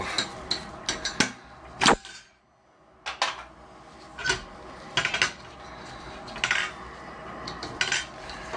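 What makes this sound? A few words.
screwdriver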